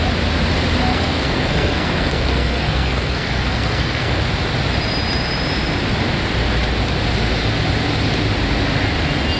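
Steady noise of dense road traffic on a wet road: tyres hissing through water over the low rumble of running engines, with faint brief high squeals now and then.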